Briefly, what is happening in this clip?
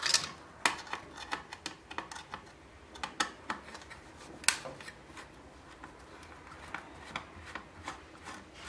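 Irregular clicks, knocks and rattles of a screwdriver and small parts against the black plastic housing of a Medion MD82464 CD radio being taken apart, as screws are turned out and circuit boards lifted loose.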